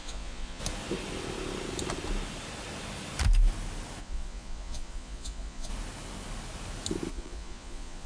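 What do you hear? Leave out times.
Computer mouse clicking at irregular intervals, about nine short clicks.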